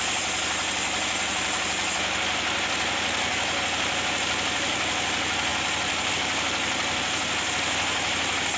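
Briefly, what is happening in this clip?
Band-saw mill running steadily, its blade cutting lengthwise through a red-wooded log: a continuous loud machine drone with the noise of the blade in the wood.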